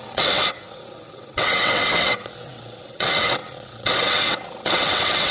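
Mixer grinder's universal motor, with its body opened, switched on and running at speed, loud throughout and louder in five short stretches of under a second each, then starting to wind down near the end. It sparks at the carbon brushes and commutator and runs below full speed, which the repairer takes for a failed armature.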